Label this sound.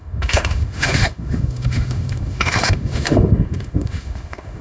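digging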